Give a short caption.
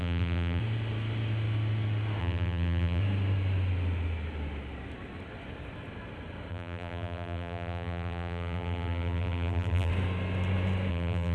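Motorcycle engine running on the move over a steady rushing noise, dropping in pitch a couple of times as it shifts gear.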